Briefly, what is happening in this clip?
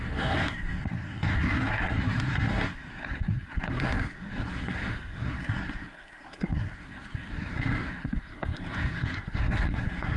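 Kayak paddle strokes and river water splashing and gurgling around the hull as the kayak moves through rippled current, with gusty wind rumbling on the microphone and occasional short knocks.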